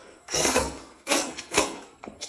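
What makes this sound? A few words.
slurping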